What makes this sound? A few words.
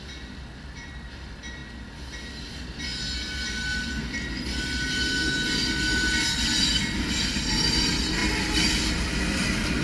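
freight train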